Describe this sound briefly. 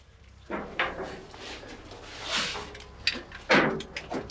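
A person climbing and scrambling in a narrow mine tunnel: irregular scrapes, scuffs and rustles of boots, hands, rope and clothing against rock and loose gravel.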